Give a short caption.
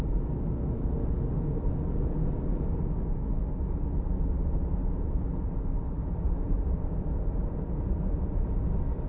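Car interior road noise while driving at speed: a steady low rumble of tyres and engine, heard inside the cabin.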